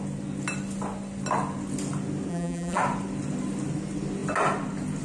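Hands mixing marinated raw chicken wings in a glass bowl, with three sharp knocks against the glass, the last two loudest.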